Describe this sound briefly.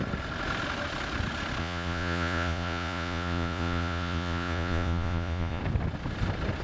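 Land Rover Defender engine running steadily under load as the four-by-four is pulled on a tow rope out of a stream bed.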